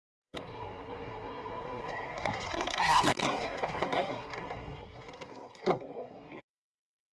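Dashcam audio of a car collision. Road noise starts a moment in, a loud crash with a brief rising squeal comes about three seconds in, and a second sharp knock follows near six seconds before the sound cuts off abruptly.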